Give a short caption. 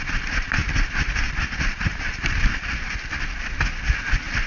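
A harness-mounted GoPro bumping and rattling as a Staffordshire terrier walks over rocky ground: irregular low thumps from the dog's steps, a few sharp clicks and a steady rushing hiss.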